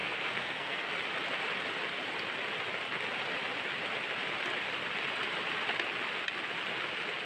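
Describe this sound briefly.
Steady, even rain-like hiss, with no distinct strokes or changes.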